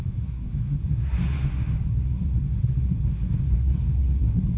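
A steady low rumble, with a soft breath or sigh, miked close, about one and a half seconds in.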